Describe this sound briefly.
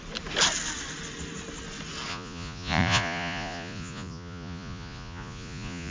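Handling noise from fishing gear on a kayak: a few sharp clicks and knocks over a soft steady background.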